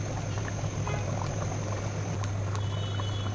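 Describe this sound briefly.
A pot of beef trotter nihari at a rolling boil, bubbling and popping over a steady low hum.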